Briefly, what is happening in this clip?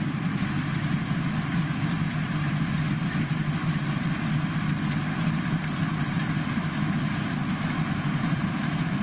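New 200 Turbo Srikosak tracked combine harvester running steadily while cutting rice, its engine giving a strong, even low hum.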